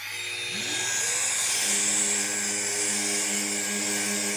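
Festool random orbital sander with 220-grit paper starting up, its whine rising as the motor comes up to speed in the first second, then running steadily with a hum and a high hiss. It is sanding a water-based finish down to bare wood on a rosewood board.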